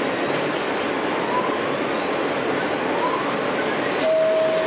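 R160B Siemens subway car getting under way: a steady rumble and hiss with a faint whine rising in pitch, and a single steady tone starting near the end.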